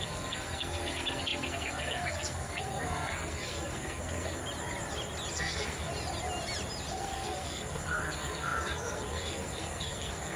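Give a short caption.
Many wild birds chirping and calling over a steady high insect drone, with a low hum underneath.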